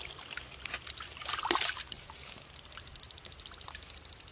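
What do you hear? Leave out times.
Bare hands squelching and scooping through soft wet mud and shallow water while groping for fish buried in it.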